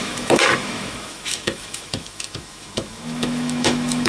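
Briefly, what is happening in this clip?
Light clicking taps of an ink pad dabbed onto a clear acrylic stamp block to ink a rubber stamp.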